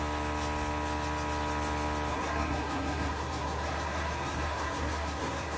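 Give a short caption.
Mini cake-decorating airbrush with its small compressor running with a steady hum, while air hisses out of the airbrush as it sprays.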